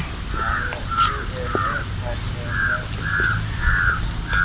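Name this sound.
animal call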